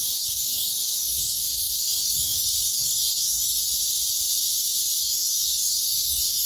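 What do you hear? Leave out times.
Male black cicadas (Cryptotympana atrata) singing.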